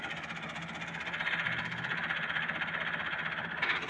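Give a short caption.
Massey Ferguson 385 tractor's four-cylinder diesel engine running steadily at low revs while the tractor moves its loaded trolley.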